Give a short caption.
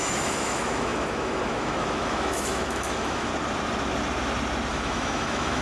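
InterCity 125 High Speed Train (Class 43 HST) moving along curved platform track, its wheels squealing in several high, shifting tones.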